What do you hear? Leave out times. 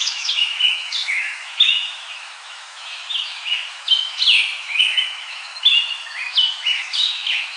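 Small birds chirping and twittering in quick, varied notes.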